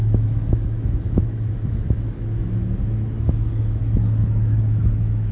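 A vehicle engine running at a steady low hum, with scattered light knocks and rattles.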